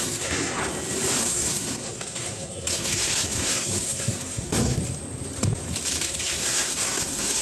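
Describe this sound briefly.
Dry red dirt chunks being crumbled and crushed by gloved hands, a continuous gritty crunching with grains and dust falling onto loose dirt.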